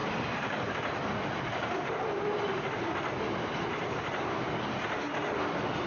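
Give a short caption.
Three NR-class GE diesel-electric locomotives running past with a low engine drone and a steady high whine.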